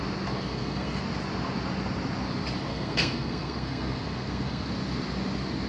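Heavy construction machinery on a building site running with a steady, low engine drone, with one short click about three seconds in.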